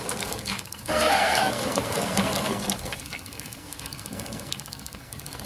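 Model railway wagons rolling slowly along the track: a light, rapid clicking and rumble from the wheels and running gear. About a second in, a louder pitched sound rises over it for nearly two seconds.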